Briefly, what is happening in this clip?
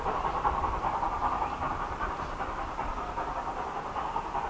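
Steam train running out of sight, its sound fading steadily as it draws away.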